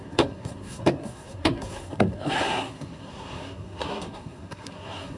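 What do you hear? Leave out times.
Plastic door trim panel of a Toyota RAV4 being pressed onto the door: a series of sharp clicks and knocks as its retaining clips snap in.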